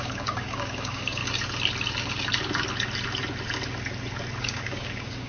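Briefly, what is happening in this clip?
Coffee poured from a stainless steel pot into a ceramic mug.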